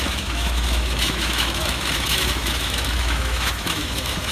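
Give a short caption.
Shopping cart rolling over a hard store floor, its wheels and wire frame rattling, with steady footsteps and background store noise.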